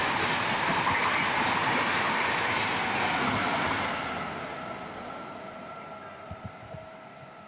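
Rajdhani Express passenger train rushing past at speed, with its coaches and then its rear pushing locomotive clattering over the rails. About halfway through, the noise fades away steadily as the train recedes, leaving a faint steady whine.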